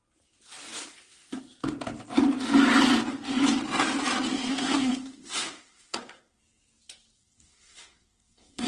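Trowel scraping cement-based tile adhesive out of a plastic bucket and spreading it across the back of a wall tile. One long scraping stretch of a few seconds comes first, then a few short scrapes, and another scrape begins near the end.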